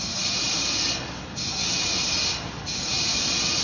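Pad audio of the Terran 1 rocket venting propellant vapour: a hiss that comes in three bursts of a little over a second each, with short breaks between.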